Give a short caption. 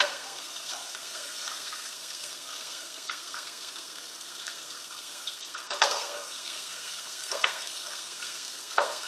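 Hot coconut oil sizzling steadily in a frying pan where pork chops have been fried, as the chops are lifted out. A few short, louder crackles stand out, about six over the stretch.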